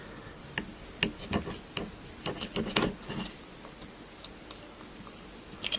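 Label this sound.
knife cutting fruit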